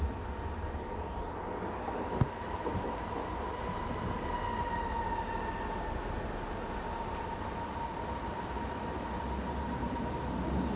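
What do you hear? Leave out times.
Berlin U-Bahn G1/1E subway train accelerating from a station.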